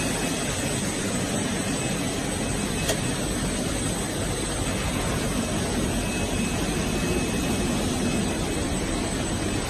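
Vacuum-cleaner hose extrusion line running: steady, even machine noise with no clear rhythm.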